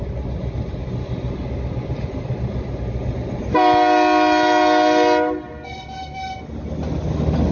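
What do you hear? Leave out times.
Train horn sounding.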